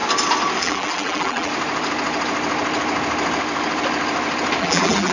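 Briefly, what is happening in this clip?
Heil Python automated side-loader garbage truck running at the curb while its hydraulic arm lifts and dumps a cart.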